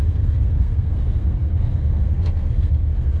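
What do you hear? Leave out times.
Steady low rumble of a car driving along an unpaved lane, heard from inside the cabin.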